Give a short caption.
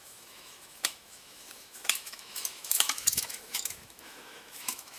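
Small metal parts of a 3.5-inch floppy disk drive being worked with a screwdriver and handled: scattered sharp clicks and light metallic rattles.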